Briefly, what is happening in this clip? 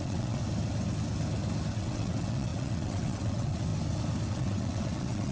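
Avro Lancaster's Packard-built Rolls-Royce Merlin V12 engines idling steadily during a ground run, a deep even drone with no change in speed.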